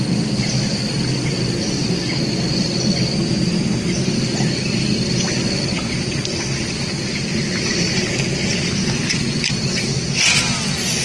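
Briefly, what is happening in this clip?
Outdoor ambience.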